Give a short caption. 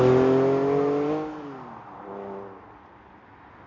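Porsche 911 (997.1) flat-six with a modified exhaust accelerating along the road.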